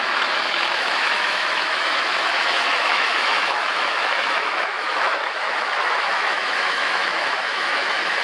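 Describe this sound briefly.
ATV riding along with its engine running steadily, mixed with a constant rush of wind over the camera's microphone.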